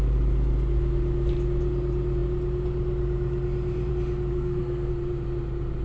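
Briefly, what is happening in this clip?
Inside a Solaris Urbino 8.9 LE city bus on the move: the Cummins ISB6.7 inline-six diesel runs with a steady low rumble through the Voith automatic gearbox. A whine rises and falls several times as the bus speeds up and slows down.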